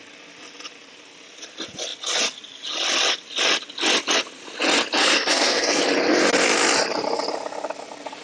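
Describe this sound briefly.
Quarter-scale Conley-clone model V8 engine in an RC car idling and revving in repeated throttle bursts.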